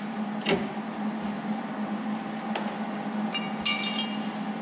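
A pause between MIG tack welds on a sheet-metal patch panel. A steady low hum runs under a light click about a second in and a short metallic clink near the four-second mark.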